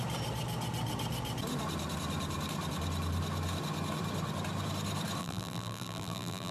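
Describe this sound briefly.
Metal lathe running while a cutting tool machines the bore of a motorcycle wheel hub: a steady motor hum and high whine under the scrape of the cut.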